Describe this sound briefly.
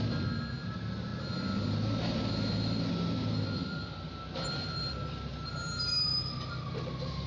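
Mack MR front-loader garbage truck manoeuvring.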